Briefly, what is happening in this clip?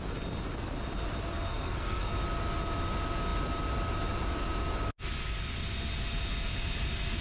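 UH-1Y Venom helicopter heard from inside the cabin.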